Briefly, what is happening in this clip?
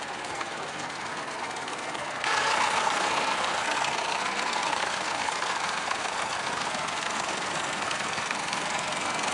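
Farm tractor engine running steadily at low revs.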